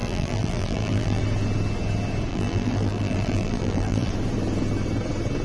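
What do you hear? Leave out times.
Army helicopter's engine and rotor heard from inside the cabin: a loud, steady drone with a strong low rotor hum.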